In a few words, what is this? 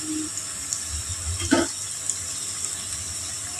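frying food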